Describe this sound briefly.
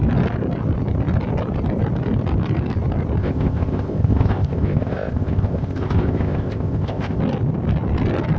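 A DEMU passenger train running at speed, heard at an open coach doorway: steady wheel-and-rail rumble with wind rushing past.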